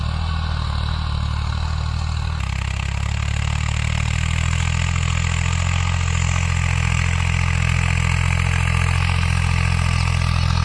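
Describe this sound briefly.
Farm tractor's diesel engine running steadily under load as it pulls a rotavator through tilled soil.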